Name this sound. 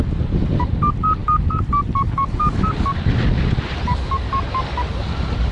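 variometer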